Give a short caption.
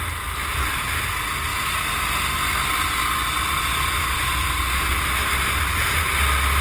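Small motorcycle riding along at speed: wind rumbling on the microphone over the running engine and road noise.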